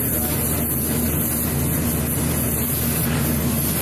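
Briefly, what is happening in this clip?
Oxy-acetylene torch flame hissing steadily as it preheats a thick aluminum plate for welding.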